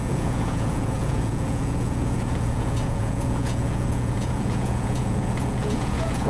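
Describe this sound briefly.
Inside the cabin of a Nissan Diesel RM route bus, its FE6 diesel engine runs under way with road noise.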